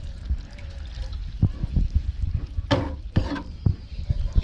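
Wooden spatula stirring grated carrot halwa in a nonstick frying pan, scraping and knocking against the pan several times, the sharpest knocks about three seconds in and near the end, over a soft sizzle from the pan.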